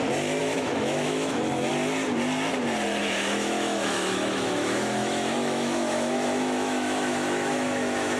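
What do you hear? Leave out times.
Lifted Chevy mud truck's engine revving up and down as it churns through mud and water on tall tractor-tread tires.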